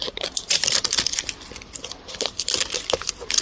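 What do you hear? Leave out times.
Hands tearing and peeling a crinkly wrapper band off a plastic Gudetama surprise-toy egg.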